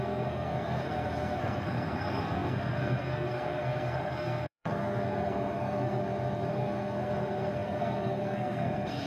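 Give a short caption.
Hughes 500 helicopter cabin noise in flight.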